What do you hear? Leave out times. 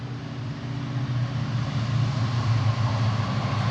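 WDP4D diesel locomotive passing at speed, sounding its horn.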